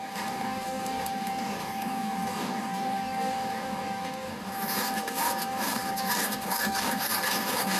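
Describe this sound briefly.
Wire-feed welder arc crackling and sputtering in stop-start runs, set to low heat and a slow wire feed, as weld is built up inside a chrome socket.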